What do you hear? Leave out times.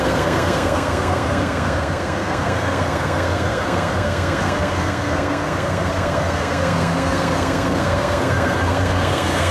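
Large hydraulic mining excavator's diesel engine running steadily under load while digging, with a deep steady hum.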